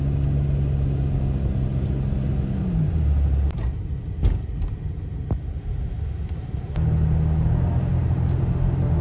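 A motor vehicle's engine running with a loud, steady low rumble. Its pitch drops about three seconds in and comes back up near the end, with a few sharp clicks in between.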